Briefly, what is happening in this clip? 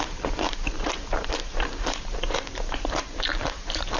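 Close-up biting and chewing of crunchy ice with basil seeds frozen into it: a dense, continuous run of sharp cracks and crunches.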